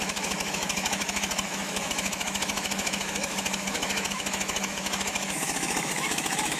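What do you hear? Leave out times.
Engine-driven water pump running steadily with a rapid thumping beat, water gushing out of its outlet pipe.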